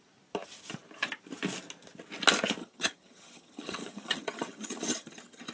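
Irregular rustling, clinking and knocking of small objects being handled and moved about, as in rummaging, starting about half a second in.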